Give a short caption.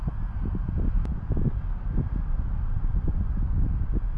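Wind rumbling on the microphone, with the steady whine of a small quadcopter drone's propellers as it flies around.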